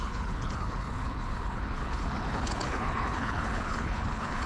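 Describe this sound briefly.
Steady ride noise from an early-1970s Peugeot UJ-10 ten-speed bicycle under way: a constant low rumble of wind and tyres picked up by a bike-mounted action camera, with a few faint light ticks.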